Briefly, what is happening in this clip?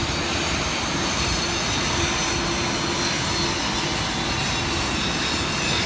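Jet aircraft engines running on an airport ramp.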